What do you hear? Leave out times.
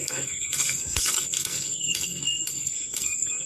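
Small garden hoe scraping and knocking in loose dry soil and leaf litter, a string of sharp irregular clicks and taps.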